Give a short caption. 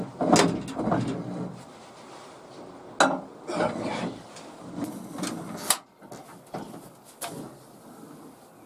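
Home-made steel bike rack being slid and worked in a pickup bed, with a run of scrapes and knocks as the bare lower end of its support bar drags and digs into the bed tray. The bar has no wheel fitted yet.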